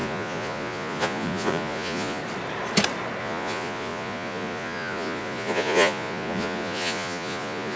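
Kittens' paws and claws scrabbling on a cardboard box and crate floor: scattered light clicks and scratches, with a sharper tap about three seconds in and a small cluster around six seconds.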